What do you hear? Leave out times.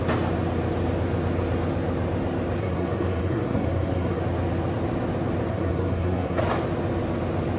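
Steady hum of factory machinery, with a handful of sharp metallic clanks and clinks of steel.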